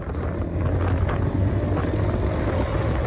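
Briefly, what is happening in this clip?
Wind buffeting the microphone on a moving motorcycle, over a steady low rumble of engines and tyres from the road traffic, including large trucks close alongside.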